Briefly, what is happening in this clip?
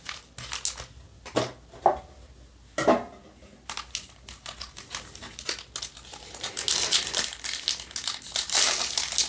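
Plastic shrink-wrap crinkling and tearing as it comes off a metal trading-card tin, with a few sharp knocks of the tin and its lid.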